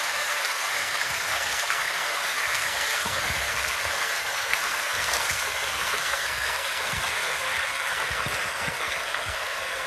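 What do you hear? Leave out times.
Water running into a garden koi pond.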